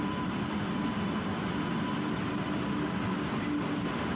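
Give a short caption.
Green Line subway train running through Boylston station, a loud steady rumble.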